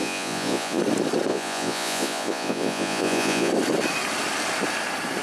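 Road traffic: a route bus turning through an intersection and driving off, with a utility vehicle and a car passing close by, a steady mix of engine and tyre noise.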